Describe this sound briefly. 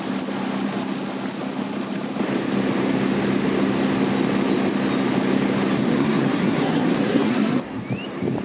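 Outboard motor of a small open boat running steadily.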